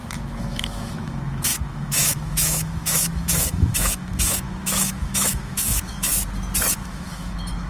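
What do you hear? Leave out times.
Rust-Oleum Painter's Touch aerosol spray paint can hissing in short bursts as a pink base coat is sprayed onto a deer skull.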